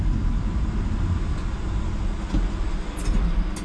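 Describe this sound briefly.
Tram running, heard from on board: a steady low rumble with scattered sharp clicks and knocks.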